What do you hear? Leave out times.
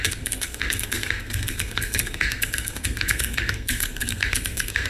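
Continuous fast typing on a Cornetto 60 mechanical keyboard with Milkstotle 65 g switches, an FR4 plate in a pin-mount sandwich and GMK Toxic keycaps: a dense run of key clacks.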